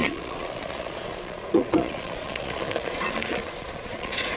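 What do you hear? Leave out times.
Spinach sizzling and being stirred with a spatula in a hot clay pot, with scrapes and small ticks throughout.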